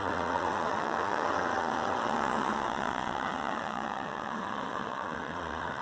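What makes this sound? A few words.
thunder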